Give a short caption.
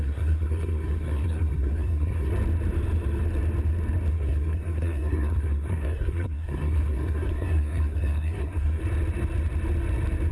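Loud, steady wind rush and rumble on a bicycle-stem-mounted camera's microphone during a high-speed road-bike descent.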